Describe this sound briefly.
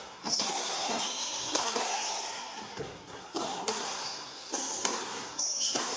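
Squash rally: the ball struck by rackets and hitting the court walls and floor in irregular sharp knocks, with short high squeaks of players' shoes on the wooden court floor.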